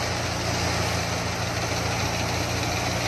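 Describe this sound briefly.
Tractor-powered wheat thresher running steadily as wheat is fed into it, over the tractor's diesel engine holding a steady speed.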